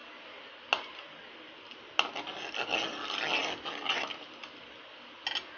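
Steel spoon scraping and clinking against a metal pan while stirring milk: a few sharp clinks about a second apart, a stretch of scraping in the middle, and one more clink near the end.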